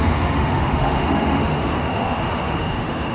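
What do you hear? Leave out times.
Crickets chirping in a steady, fast pulsing trill.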